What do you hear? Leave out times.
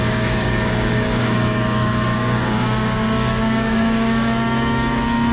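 Race car engines running hard at steady high revs during a heat race.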